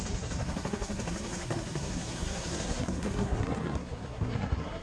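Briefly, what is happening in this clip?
Gyroplane on approach and landing, heard from its open cockpit: a steady rush of wind and rotor noise.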